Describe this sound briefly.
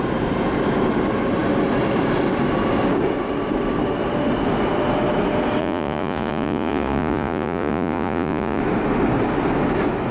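Rusich 81-740/741 metro train accelerating, heard from inside the car.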